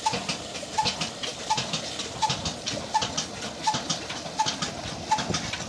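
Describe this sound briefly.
Old black Ruston-type single-cylinder diesel engine running steadily, driving a pump.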